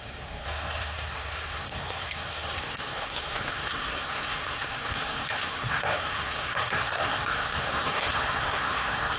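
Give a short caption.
Battered sausages on sticks deep-frying in a skillet of very hot oil.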